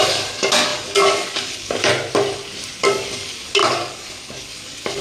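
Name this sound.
spoon stirring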